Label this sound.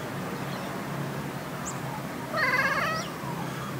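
cat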